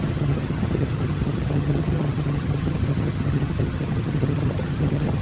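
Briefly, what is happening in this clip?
Steady low rumble of an electric fan running, with a couple of faint clicks from objects being handled.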